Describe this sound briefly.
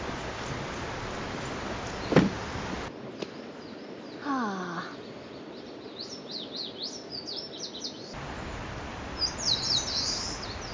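Small birds chirping in quick, short phrases over a steady background of outdoor noise.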